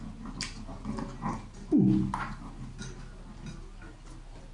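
Two people eating noodles fast: slurping and chewing noises, with small clicks of forks against plates. About one and a half seconds in comes a short grunt that falls in pitch.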